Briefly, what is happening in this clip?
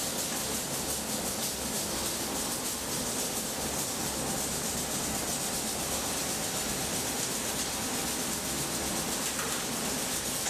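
Heavy high-torque milling cut: a large indexable-insert milling cutter cutting into a metal block under coolant spray. It is a steady, dense cutting noise with coolant hiss and a fast, even pulsing from the cutter.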